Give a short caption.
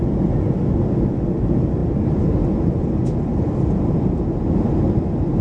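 Steady cabin noise inside a Boeing 737-500 in flight, heard from a window seat over the wing: the CFM56-3 turbofan engines and rushing airflow make an even, unchanging low roar.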